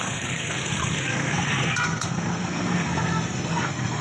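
Busy outdoor playground ambience: a steady low hum under distant people's chatter, with a couple of light clicks about two seconds in.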